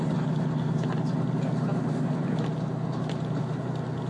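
Inside a KiHa 54 diesel railcar under way: a steady low diesel engine drone mixed with running noise from the wheels on the rails, with a couple of faint clicks.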